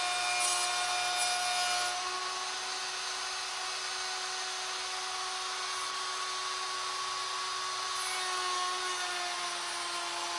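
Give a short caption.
Router on a CNC-driven Legacy Ornamental Mill running, its bit cutting a taper along a square wooden leg blank: a steady motor whine over cutting noise.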